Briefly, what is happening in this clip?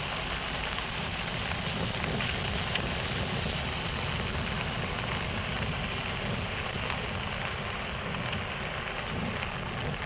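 Heavy rain falling steadily on a transparent bicycle umbrella canopy close overhead and on the wet pavement around, with a steady low rumble beneath.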